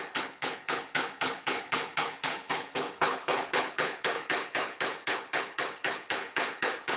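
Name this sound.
hammer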